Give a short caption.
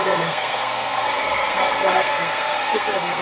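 Handheld electric hair dryer running steadily on a constant setting, blowing wet acrylic paint across canvases in a Dutch pour.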